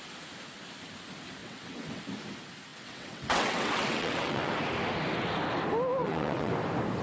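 Heavy rain falling steadily, then about three and a half seconds in a sudden loud thunderclap that goes on as a long, even rumble. A brief vocal cry is heard near the end.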